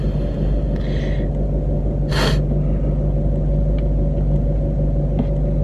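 A man breathing out softly through his nose, then a quick, sharp sniff about two seconds in, over the steady low hum of a car cabin.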